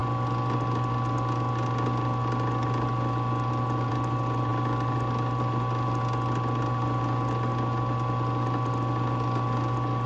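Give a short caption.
Drill press motor running steadily, spinning a clock balance wheel whose pivot is being polished against a toothpick.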